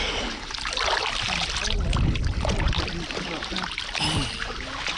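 Water sloshing and splashing in a hot-spring pool as a bather moves and scoops water onto his chest by hand, with a low rumble about two seconds in.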